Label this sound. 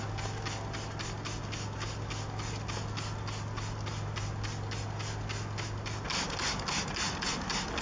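brush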